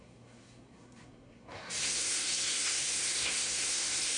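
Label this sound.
water tap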